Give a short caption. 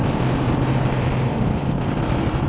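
Honda Monkey 125's single-cylinder engine running steadily as the motorcycle rides along, with wind noise on the microphone.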